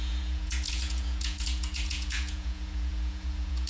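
Computer keyboard being typed on: a few quick runs of key clicks in the first half and another keystroke or two near the end, over a steady low electrical hum.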